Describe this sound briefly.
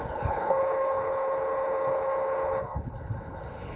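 Horn blasts from an RC construction model's sound module.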